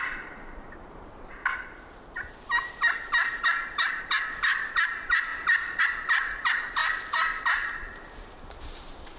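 Turkey yelping: a few scattered notes, then a fast, even run of loud yelps, about three or four a second, that stops about seven and a half seconds in.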